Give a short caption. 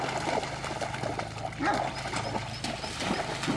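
Dogs splashing through pond water as they wade in and swim after thrown toys, with several sharp splashes and short dog vocal sounds mixed in.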